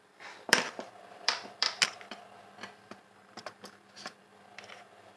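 Irregular knocks and clatters of kitchen things being handled and set down around a gas stove. The loudest knock comes about half a second in, a cluster of sharper clicks follows around two seconds, and another knock comes near the end.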